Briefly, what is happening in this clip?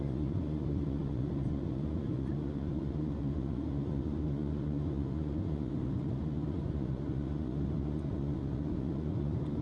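Steady in-flight cabin drone of a Boeing 737-800, the rumble of its CFM56 turbofans and the airflow over the fuselage heard from a window seat over the wing, with a faint steady whine.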